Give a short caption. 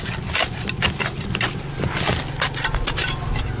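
Hand tool tapping and chipping at rock.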